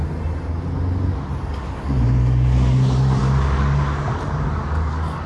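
Road traffic: engine hum and tyre noise of cars on the road, growing louder as a car passes close by about two seconds in, then easing off.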